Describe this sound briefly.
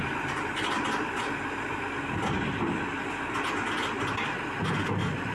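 Tata Hitachi crawler excavator's diesel engine running steadily as it tracks up onto a steel lowbed trailer.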